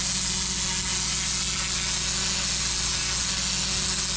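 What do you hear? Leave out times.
Pressure washer's engine and pump running steadily, with the high-pressure water jet hissing against brick block paving as it strips mould off the surface.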